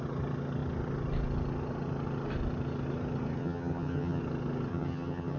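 An engine idling steadily, a low even hum that cuts off suddenly near the end.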